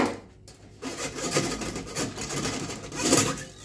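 Coiled steel drain-snake cable scraping against the metal sink drain as it is drawn out by hand: a continuous rasping with fine rapid ticks from about a second in.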